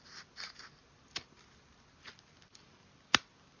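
Plastic screw cap twisted off a protein milk bottle and its seal pulled away: a few faint crinkles and small clicks, then one sharp snap a little after three seconds in.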